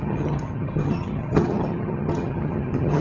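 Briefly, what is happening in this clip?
Veer Bhumi Express passenger train running on the line: a steady rumble and rattle of the coach, with irregular clacks and knocks from the wheels and couplings.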